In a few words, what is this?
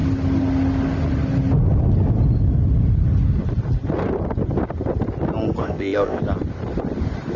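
machinery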